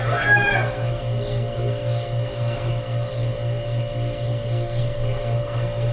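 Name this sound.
rooster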